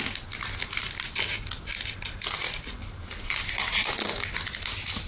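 Foil wrapper of a Pokémon card booster pack crinkling and rustling in the hands, a run of short irregular crackles, as the pack is opened and the cards are slid out.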